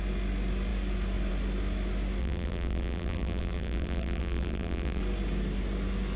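Daikin Rebel packaged VRV rooftop unit running with its failing inverter compressor, a steady deep hum with a steady low tone in it. The technician thinks the compressor is intermittently getting tight and drawing current spikes that the inverter board detects.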